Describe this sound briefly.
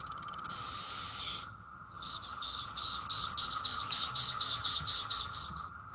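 Courtship songs of male Brood X periodical cicadas (Magicicada), three species one after another. First comes a burst of rapid ticks running into a short buzz.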